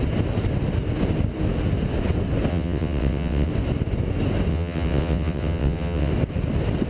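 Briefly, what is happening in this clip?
Honda Integra DC2 engine running with road and wind noise at cruising speed, heard from inside the car.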